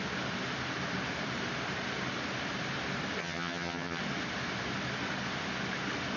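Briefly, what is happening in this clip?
Small waterfall cascading over rocks into a pool: a steady, even splashing of falling water that does not change.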